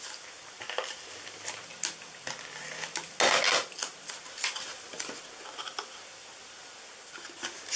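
Paper strips and cardstock being handled on a craft mat: scattered light taps and rustles, with one louder, longer rustle or snip about three seconds in.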